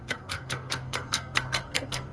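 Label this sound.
hydraulic press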